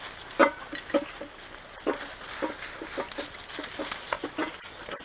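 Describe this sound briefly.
Footsteps crunching and rustling through dry leaf litter.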